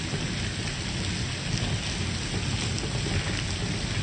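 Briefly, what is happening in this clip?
Heavy rain falling steadily on a stone-paved street.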